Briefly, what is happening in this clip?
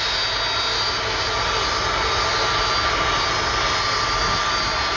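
Delta Airbus A330 jet engines running steadily as the airliner taxis past: a continuous whine with several steady high tones over a low rumble.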